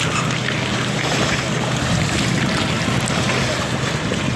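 Passenger ferry's engine running with a steady low hum, over a faint murmur of voices.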